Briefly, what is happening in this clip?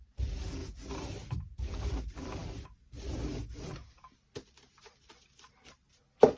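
A 1.5-inch angled Chinex-bristle paintbrush scrubbing primer onto a door panel.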